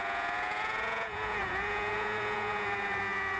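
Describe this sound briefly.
Heavyweight-class racing superbike engine running hard at high revs, its pitch sinking and climbing with throttle and gear changes.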